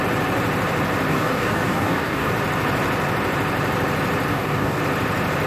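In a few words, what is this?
diesel engine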